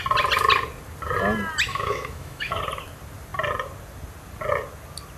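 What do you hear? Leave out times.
Fallow buck groaning in the rut.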